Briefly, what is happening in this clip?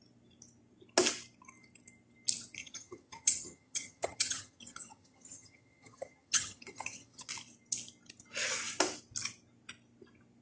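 Close-up mukbang eating sounds: a person chewing and smacking on milkfish sinigang and fresh raw vegetables, with irregular wet bites and mouth clicks and a few louder smacks.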